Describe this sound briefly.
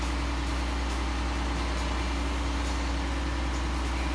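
Mack Superliner log truck's diesel engine running steadily through loud exhaust pipes: a deep, even drone that holds the same pace throughout.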